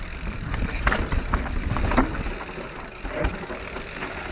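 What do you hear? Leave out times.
Radon Swoop enduro mountain bike descending a rough dirt singletrail: tyres rolling over dirt, roots and stones under a steady rushing noise, with frequent sharp clattering knocks and rattles from the bike as it hits bumps.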